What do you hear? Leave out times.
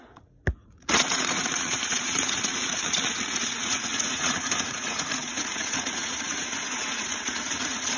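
Dry, hard bread being broken up by hand and dropped into a plastic food-processor bowl, giving crumbly crackling and tearing with scattered clicks.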